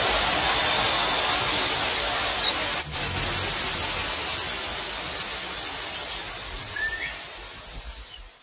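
Crickets chirping in a steady high trill, joined about three seconds in by a second, higher patchy chirping with a brief louder moment as it begins; the sound fades out near the end.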